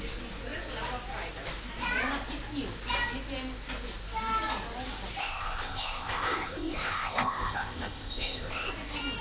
dresden, prager str, russian women in an american fast food restaurant
a group of russian women meeting and talking after shopping in an american fast food restaurant
soundmap d: social ambiences/ listen to the people - in & outdoor nearfield recordings
17 June, 12:17